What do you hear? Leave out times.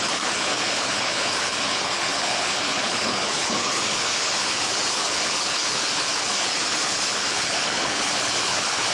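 Steady, loud hiss of running factory machinery.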